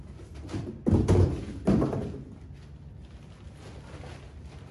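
Large empty cardboard shipping box pulled off the camping cot's carry bag and dropped on a concrete floor: two loud thuds about a second and two seconds in, with cardboard scraping.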